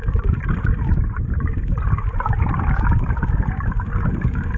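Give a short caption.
Underwater sound of a bladed jig (chatterbait) being retrieved through the water, its blade vibrating as it swims. It gives wavering, whine-like tones over a steady low rush of water.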